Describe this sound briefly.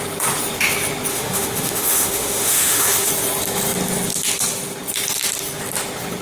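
A metal spoon scraping, pressing and tapping through granular salt-and-sugar curing mix in a thin plastic tray, packing it over pork loin. Irregular gritty scrapes and sharp clicks.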